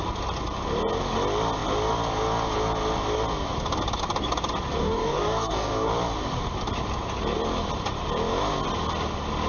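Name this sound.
UTV engine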